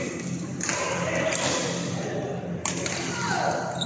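Badminton racket striking the shuttlecock in a jump smash near the end, a sharp crack echoing in a large hall. A short falling squeak about a second before it fits court shoes on the floor.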